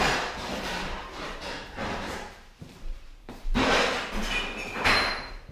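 Trash and loose items being gathered off a wooden floor: rustling and scraping in two long spells, the second starting about three and a half seconds in.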